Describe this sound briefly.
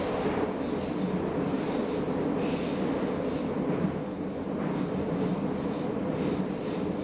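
Running noise inside a moving 81-717.5 metro car in a tunnel: a steady rumble of wheels on rail.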